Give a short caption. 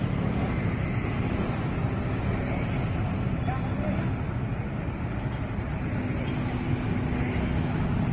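Steady road traffic and vehicle engine noise with indistinct voices.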